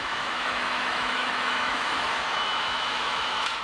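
Electric heat gun running, blowing a steady stream of hot air over a carbon skate boot shell to soften it for reshaping. The rushing air dies away near the end.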